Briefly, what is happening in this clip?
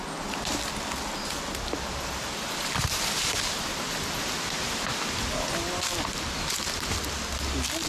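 Footsteps crunching and crackling through dry leaf litter and twigs.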